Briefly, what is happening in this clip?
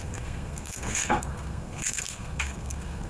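Red onion being peeled with a small knife: dry papery skin scraped and torn away in short, irregular scratches.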